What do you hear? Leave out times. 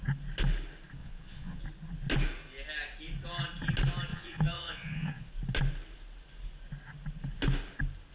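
Sledgehammer blows on a Keiser forcible-entry machine.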